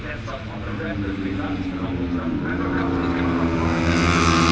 Silverstone Circuit, Towcester, UK - british motorcycle grand prix ... 2021
moto three free practice three ... copse corner ... dpa 4060s to MixPre3 ...